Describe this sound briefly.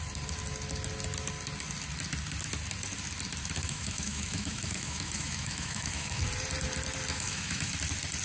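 N-gauge model train (TOMIX E231 series) running along its track, its wheels clicking quickly and steadily over the rail joints. The clatter grows louder and denser as the train nears and passes close by.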